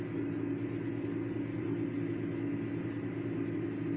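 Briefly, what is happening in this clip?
Steady low mechanical hum.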